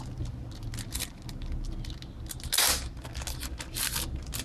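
Handling noises of small items and packaging: scattered short rustles and light clicks, the loudest a sharp rustle about three seconds in.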